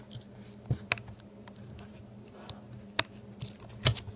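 A few faint clicks and taps of fingers handling the laptop LCD panel's video and power cable connector as it is pushed into its socket on the back of the panel, the sharpest near the end, over a steady low hum.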